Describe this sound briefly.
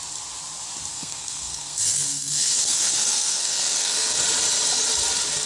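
Water poured into a pot of onions and whole spices frying in hot ghee: a low sizzle.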